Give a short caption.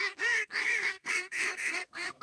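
Mallard quacking and chattering, loud and almost nonstop in fast runs of quacks.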